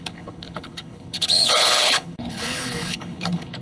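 Cordless power driver driving a screw into the wooden gate: one loud whining run of about half a second, then a quieter, shorter run that wavers in pitch. Small handling clicks around them.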